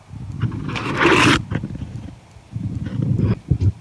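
Rustling and scraping noise from the recording phone being handled and moved, with a short hiss about a second in.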